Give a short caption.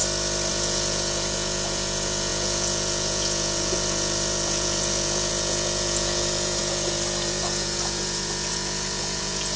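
Aquarium filter pump humming steadily while water trickles and splashes gently at the surface.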